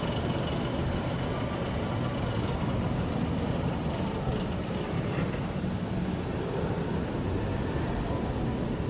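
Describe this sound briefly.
Lightning Run, a Chance Rides steel roller coaster, with its train climbing the lift hill: a steady mechanical rumble and rattle over a constant wash of outdoor noise.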